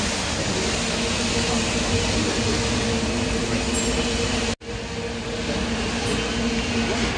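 Steady rushing and hissing of the Bellagio fountain's water jets spraying, with a low steady hum underneath. The sound cuts out for an instant about five seconds in.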